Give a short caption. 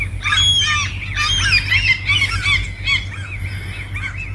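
Morning bird chorus: many small birds chirping and singing.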